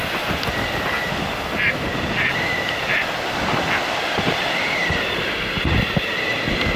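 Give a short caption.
Wind buffeting the microphone with a steady low rumble and occasional thumps, and a faint thin high tone that comes and goes.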